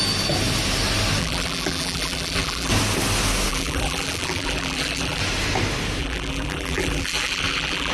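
Rotary bottle turntable running with a steady machine hum, and scattered light knocks as plastic bottles ride against its stainless steel rim and guide rails. A brief louder rush of noise comes about seven seconds in.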